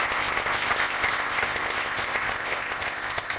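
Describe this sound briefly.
Audience applauding.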